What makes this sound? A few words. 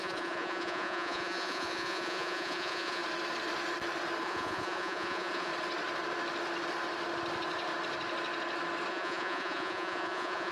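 metal lathe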